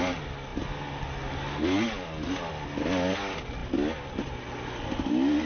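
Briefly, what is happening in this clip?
Dirt bike engine ridden hard, revving up and falling back again and again as the throttle opens and closes, with repeated knocks and rattles as the bike crosses rough ground.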